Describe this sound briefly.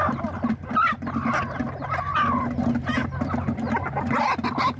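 A flock of chickens clucking continuously while feeding, with frequent sharp taps of beaks pecking at a steel feed pan.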